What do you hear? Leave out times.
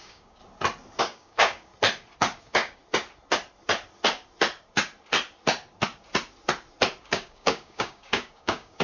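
Self-massage slapping.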